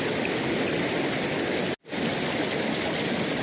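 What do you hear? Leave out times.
Steady rushing of a forest stream.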